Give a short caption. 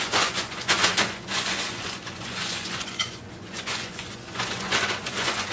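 Plastic food packaging crinkling and rustling as it is opened and handled, with scattered small clicks and light kitchen clatter.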